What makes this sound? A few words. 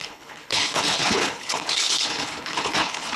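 plastic wrap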